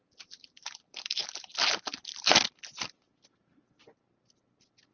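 The wrapper of a 2013 Bowman baseball card pack being torn open and crinkled: a run of crackling that lasts about three seconds and is loudest near the middle, followed by a few faint ticks.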